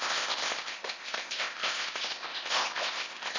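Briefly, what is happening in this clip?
Plastic snack-packet wrapper crinkling and crackling as it is handled and pulled open by hand.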